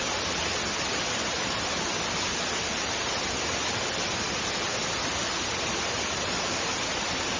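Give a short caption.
Steady rushing of a waterfall pouring into its plunge pool, an even hiss of falling water.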